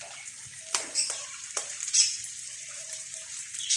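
Sisig sizzling on a hot cast-iron sizzling plate over a gas flame: a steady hiss with a handful of sharp crackles and pops as a raw egg goes onto the plate.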